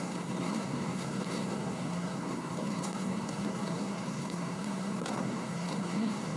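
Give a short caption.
Small foil blind-bag packet crinkling as it is handled and cut open with scissors.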